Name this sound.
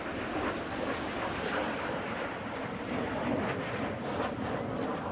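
jet airliner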